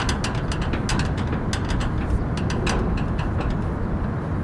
Riverbank State Park - Metal Roll-Down Gate Clanking
A metal roll-down security gate clanking from the wind. Sunny ~75 degrees F. Tascam Portacapture X8, X-Y internal mics, Gutmann windscreen, handheld. Normalized to -23 LUFS using DaVinci Resolve Fairlight.